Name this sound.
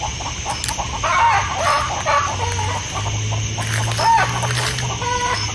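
chicken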